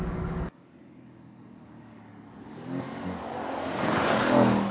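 Mercedes-Benz C63 AMG Estate approaching and passing at speed: its engine note builds, is loudest about four and a half seconds in, then drops in pitch as it goes by. A steady engine drone cuts off abruptly less than a second in.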